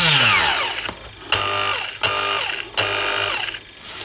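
Braun hand blender motor switched on in short pulses, spinning its blade attachment through a replacement 3D-printed drive adapter. One burst at the start winds up and spins down over about a second, then three shorter bursts follow about a second apart.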